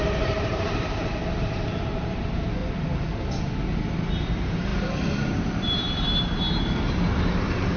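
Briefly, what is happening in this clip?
Steady street traffic noise: a continuous low rumble of vehicles.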